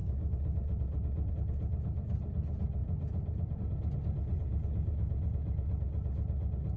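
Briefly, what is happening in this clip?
Isuzu Erga KL-LV280L1 city bus's diesel engine running steadily, a low drone that holds an even pitch and level.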